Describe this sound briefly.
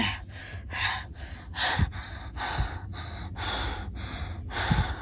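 A person panting.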